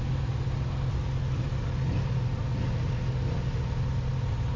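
Kawasaki Z900RS's 948 cc inline-four engine, with its four-into-one exhaust, idling steadily while the bike stands still.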